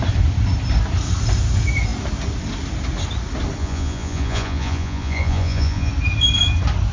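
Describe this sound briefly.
Heritage passenger carriages of a steam train rolling past on the rails: a heavy low rumble of wheels on track, with scattered clicks from the rail joints and short high wheel squeals.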